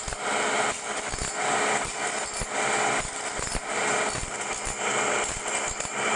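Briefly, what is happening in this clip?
Automatic band saw blade sharpening machine running: a motor-driven abrasive wheel grinds the blade's teeth one after another with a steady grinding hum. A regular clack comes from the spring-loaded feed arm as it steps the blade on to the next tooth.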